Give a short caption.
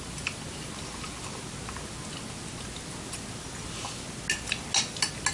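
Cutlery clinking and scraping on a plate.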